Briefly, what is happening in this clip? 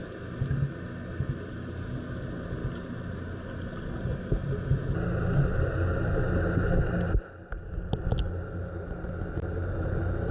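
Muffled underwater sound picked up by a camera below the surface: a steady hiss with a low hum.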